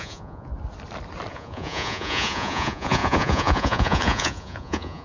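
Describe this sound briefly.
Irregular clinks and knocks with a stretch of rustling, like things being handled.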